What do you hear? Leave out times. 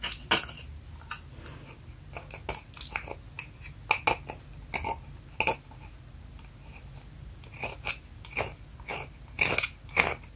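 Plastic spatula digging into and scraping a compact of pressed makeup powder, breaking it into crumbly chunks.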